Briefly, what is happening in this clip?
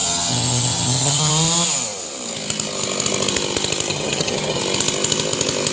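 MS 660-pattern two-stroke chainsaw at full throttle, cutting through a hard-skinned palm log.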